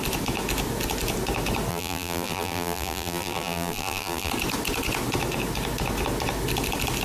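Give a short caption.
Lubed silent mechanical keyboard switches (ink Gateron Silent Black and Zilent v2) pressed over and over in quick runs with short pauses, each press a soft, muted clack.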